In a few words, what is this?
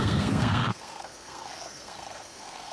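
wildebeest herd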